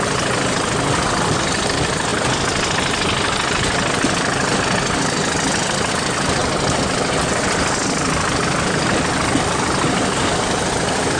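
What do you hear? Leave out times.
Passenger coaches rolling by with a steady squeal from the wheels.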